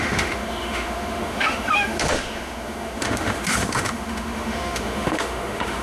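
Footsteps and handling knocks while walking out onto a porch and down its steps: four or five sharp knocks spaced a second or more apart, with a few short squeaks about one and a half seconds in.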